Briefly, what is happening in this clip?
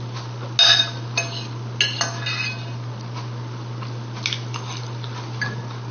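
Metal cutlery clinking and scraping against a bowl as food is picked up: a handful of sharp clinks spread out.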